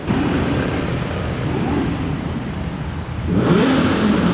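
Gemballa Mirage GT's 5.7-litre V10 revving in a run of short blips, its pitch rising and falling each time. The loudest blip comes near the end.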